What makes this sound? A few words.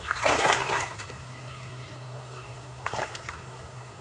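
water splashing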